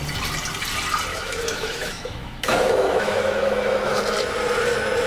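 Water poured from a glass jug into a glass jar of rolled oats, splashing as it fills. About two and a half seconds in, a 600-watt single-speed immersion blender switches on suddenly and runs at a steady pitch, blending the oats and water into oat milk.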